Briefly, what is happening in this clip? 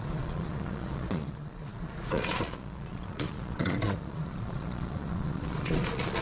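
Chips deep-frying in a commercial twin-basket fryer.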